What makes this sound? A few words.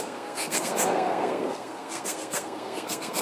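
air blower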